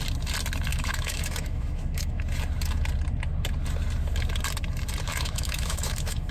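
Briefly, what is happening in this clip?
Blind-box toy packaging being opened and handled by hand: a run of crinkles, small rips and plastic clicks from cardboard and a plastic dome case, over a steady low hum.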